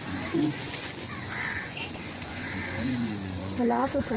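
Steady, high-pitched drone of a chorus of insects, with people's voices coming in near the end.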